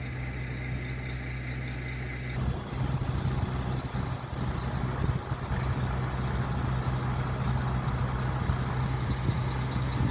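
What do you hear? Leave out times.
Septic pump truck running steadily with a low, even drone.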